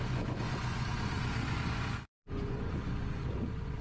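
Hydraulic excavator's diesel engine idling steadily. The sound drops out for a moment a little past two seconds in, then a steady engine drone goes on.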